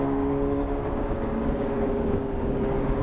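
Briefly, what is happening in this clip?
Super naked sport motorcycle's engine running at highway speed with wind rushing past. The engine note sags a little.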